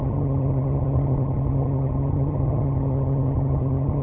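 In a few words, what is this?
RC car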